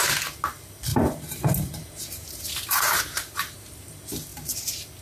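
Gloved hand scooping diced pineapple core off a plastic cutting board and dropping it into a glass jar: several brief, soft scrapes and knocks spread over a few seconds.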